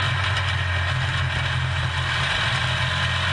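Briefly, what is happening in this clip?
Onboard sound of a quarter midget race car's small engine running steadily at racing speed, with slight dips now and then as the throttle eases.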